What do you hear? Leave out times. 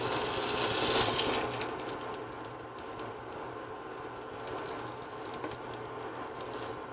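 Spatula scraping and clicking against a nonstick skillet as chicken pieces are pushed onto a pita, over light sizzling in the pan.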